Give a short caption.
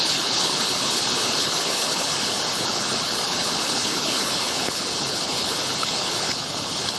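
Steady rush of a waterfall and the cascading river below it, a continuous hiss of falling water.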